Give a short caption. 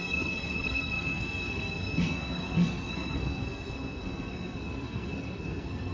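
DB ICE 4 high-speed electric train pulling slowly out of the station: a steady high electric whine over the low rumble of the rolling wheels.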